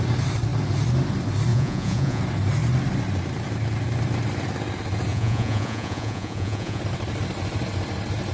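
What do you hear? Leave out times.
Chevy 454 big-block V8 with a Quadrajet four-barrel carburettor and its air cleaner off, running just after being started for the first time in 14 years.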